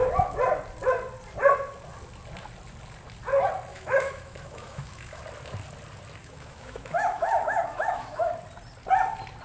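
A dog barking in short, high yaps, in runs of several barks with pauses between.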